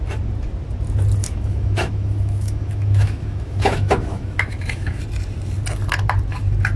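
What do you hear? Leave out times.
Hand-held herb grinder being twisted to grind dried cannabis, with faint crunching clicks.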